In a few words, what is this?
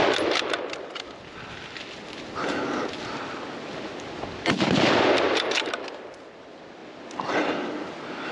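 rifle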